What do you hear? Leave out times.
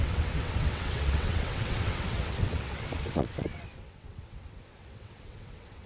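Sea waves washing on a shore: a loud, steady rush of surf that starts suddenly.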